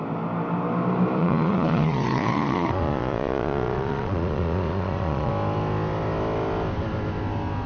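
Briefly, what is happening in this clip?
Ligier JS P320 LMP3 prototype's Nissan V8 at racing speed, its pitch climbing through the gears and dropping again under braking, over and over.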